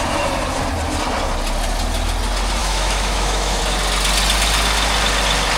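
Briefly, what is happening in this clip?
Cat C15 six-cylinder turbo diesel running just after start-up.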